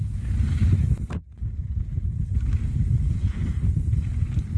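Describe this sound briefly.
Mountain bike ridden fast down dirt singletrack, heard from the rider's own camera: a constant rush and rumble of wind and tyres on dirt, with scattered rattles and knocks from the bike over bumps.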